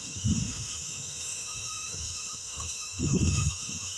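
Insects chirring steadily in a high, even drone, with low dull thumps of wind or handling on the microphone, the loudest about three seconds in.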